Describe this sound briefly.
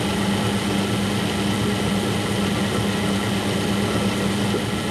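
Belt-driven bench pillar drill running steadily with its freshly oiled spindle bearings, sounding really nice and smooth.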